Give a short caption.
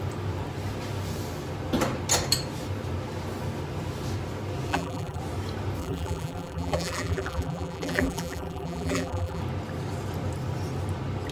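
Curry simmering and being stirred with a wooden spatula in a stainless steel pot, with wet liquid sounds over a steady low hum. Light knocks of the spatula against the pot come now and then.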